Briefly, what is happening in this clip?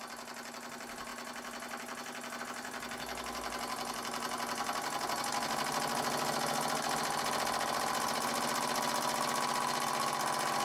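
Empire B-43 model steam engine running fast, a rapid, even mechanical beat with steam hiss.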